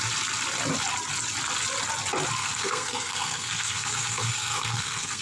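Thick ginger-and-sugar mixture bubbling and sizzling in a nonstick pan as it is stirred with a wooden spatula: a steady hiss with a few soft knocks of the spatula against the pan. The mixture is frothing up, the sign that the ginger candy is cooked enough to set.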